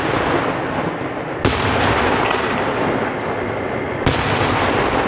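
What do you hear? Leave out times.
Aerial firework shells bursting.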